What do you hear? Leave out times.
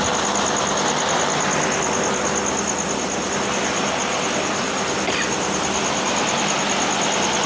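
Outdoor ambience.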